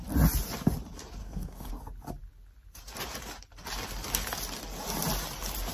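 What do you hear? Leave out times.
Brown kraft packing paper rustling and crumpling as it is pulled out of a cardboard box by hand, with scattered handling clicks.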